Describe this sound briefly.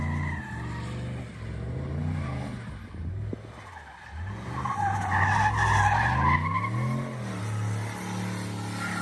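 Chevrolet Silverado pickup doing donuts: its tyres squeal as they spin against the pavement while the engine revs up and down over and over.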